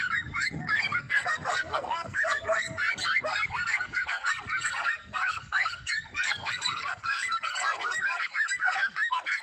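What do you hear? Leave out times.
Several dogs barking without pause, many barks overlapping, as they hold a cornered lizard at bay.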